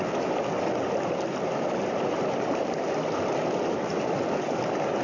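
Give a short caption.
Creek water rushing steadily over rocks.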